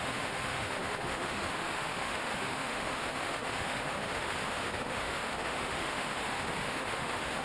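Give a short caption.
Steady, loud rush of wind over the microphone of a GoPro carried on a Hobbyking Bixler RC plane in flight.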